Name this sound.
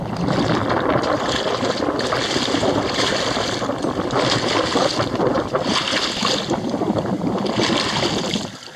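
water splashing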